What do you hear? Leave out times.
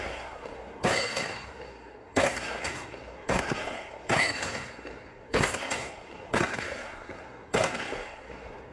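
Competition gunfire at steel targets.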